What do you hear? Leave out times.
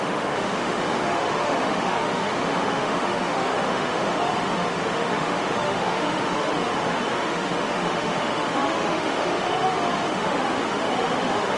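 Steady rushing noise on a Shinkansen station platform, with an E5 series Shinkansen train standing beside it; the level stays even with no passing or braking, and a faint thin whistle-like tone sits over the hiss.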